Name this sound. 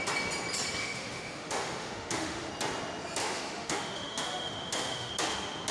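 steel tumbler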